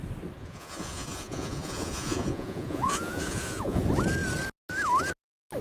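Plastic kayak hull sliding down a packed snow hill: a steady rough scraping hiss. About two and a half seconds in, a high wavering tone that glides up and down comes in over it, and the sound cuts out twice near the end.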